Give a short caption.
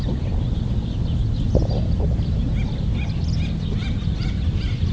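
Many small birds chirping and twittering.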